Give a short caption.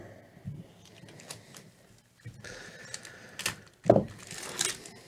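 Football trading cards being handled: faint scattered clicks and rustling as cards slide over one another.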